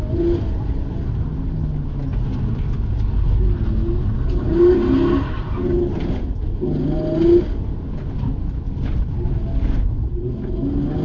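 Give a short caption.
Hyundai Genesis Coupe 3.8's V6 engine and tyre noise heard from inside the cabin, driving steadily through an autocross course on a wet track.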